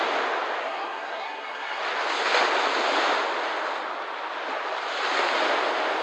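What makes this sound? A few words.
lake waves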